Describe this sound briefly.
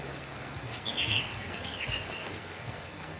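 Steady hiss of light rain falling, with small birds chirping again and again throughout and a few low rumbles.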